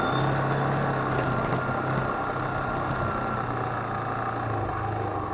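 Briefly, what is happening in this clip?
Motorcycle engine running at low speed, its pitch rising and falling a little with the throttle.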